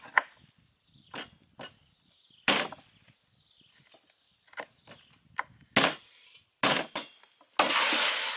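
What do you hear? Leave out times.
A hatchet-shaped meat cleaver chopping through raw beef rib bones on a wooden chopping board.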